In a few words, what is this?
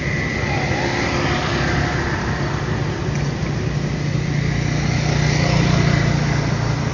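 road traffic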